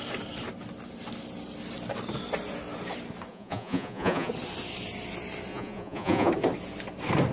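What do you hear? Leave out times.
Milk being poured from a plastic jug into a saucepan of soup: a pouring, splashing run of liquid, with a few sharp knocks as the jug and its cap are handled.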